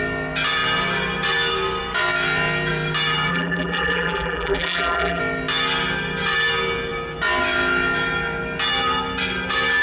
Pl. de Francisco Escolar, Fuenlabrada, Madrid, España - Campanas: Sonidos de los rituales católicos
Repique de campanas de la Iglesia de San Esteban Protomártir en honor a la celebración del Santísimo Cristo de la Misericordia. Es un día festivo en el que realizan una pequeña procesión con la imagen del cristo por el centro de la ciudad. Sonidos de los rituales católicos.
Comunidad de Madrid, España, 14 September 2021, 19:17